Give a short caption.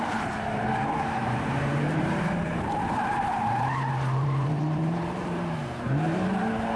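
A car doing donuts: the engine revs rise and fall over and over while the rear tires screech without a break.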